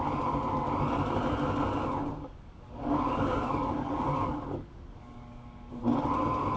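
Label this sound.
sewing machine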